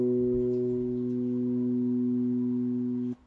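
A single sustained pedal steel guitar note, played from an autosampled keygroup program on an Akai MPC Live II: it holds steady while its upper overtones fade, then cuts off suddenly about three seconds in.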